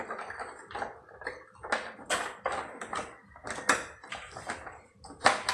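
Irregular light plastic clicks and knocks from hands fitting the louver back onto a wall-mounted split-type air conditioner's indoor unit.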